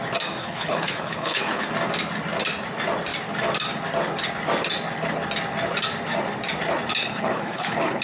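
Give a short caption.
Belt-driven oil expeller and mill machinery running steadily while pressing oilseed into cake: a constant low hum under rapid, irregular mechanical clattering and knocking.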